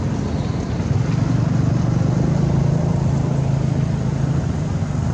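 An engine running off-screen with a steady low hum, growing louder about half a second in and easing back near the end.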